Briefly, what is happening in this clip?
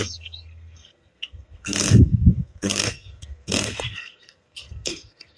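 Metalwork on a steel bar gate.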